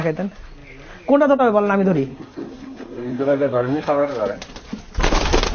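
A pigeon beating its wings hard in a loud, rapid flurry, starting near the end, as it is snatched by hand from its cage.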